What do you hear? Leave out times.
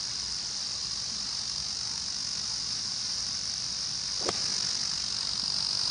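Summer insects keep up a steady high-pitched drone.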